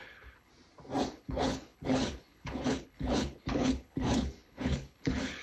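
A knife scraping flesh and fat off a beaver hide stretched over a wooden fleshing beam. The rasping strokes start about half a second in and come steadily, about two a second, ten in all.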